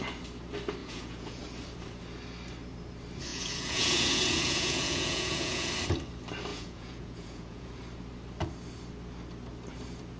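Kitchen faucet turned on, water running into the sink for about two and a half seconds, then shut off with a click of the lever. A few light knocks come before and after.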